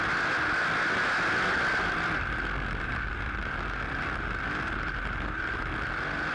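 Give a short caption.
Sprint car engine heard onboard at racing speed on a short dirt oval. It runs hard and swells.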